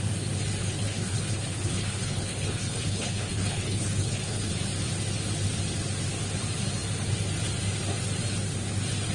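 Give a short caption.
Kitchen tap running steadily onto watercress in a wire-mesh colander over a stainless-steel sink, with a low steady hum underneath.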